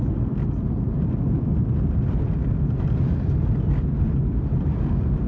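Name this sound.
road traffic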